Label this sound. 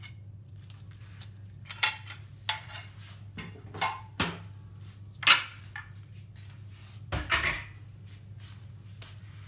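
spoon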